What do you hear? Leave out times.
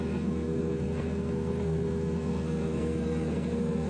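Outboard motor on a flats skiff running steadily at cruising speed, a constant loud drone with a slight shift in pitch a couple of times.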